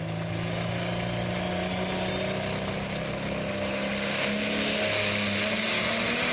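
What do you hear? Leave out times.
Light Pro pulling tractor's engine at full power dragging the weight sled down the track.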